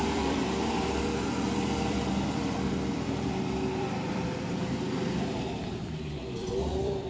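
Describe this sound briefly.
Gasoline engine of an old Ford fire truck running steadily.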